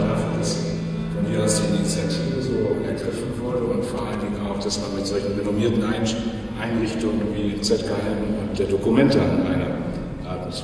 osnabrück, kunsthalle dominikanerkirche, emaf vern - osnabrück, kunsthalle dominikanerkirche, rede
ausschnitt aus eröffnungsrede zum emaf festival 2008
project: social ambiences/ listen to the people - in & outdoor nearfield recordings
kunsthalle dominikanerkirche, hasemauer